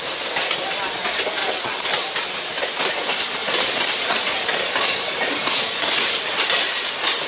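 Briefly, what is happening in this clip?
Wheels of a moving Indian Railways passenger train clattering over rail joints and points, heard loud through an open coach doorway.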